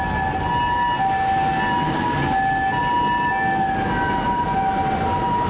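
Ambulance siren passing on the street, the Japanese two-tone "pee-poh" pattern of a high and a low tone alternating over and over, with street traffic underneath.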